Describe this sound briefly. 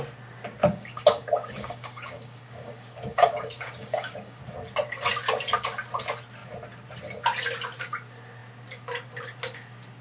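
Wet filter pads and plastic cartridge frames of a hang-on-back aquarium filter being handled and fitted back together: scattered clicks and knocks of plastic, with water dripping and splashing into a sink. A steady low hum runs underneath.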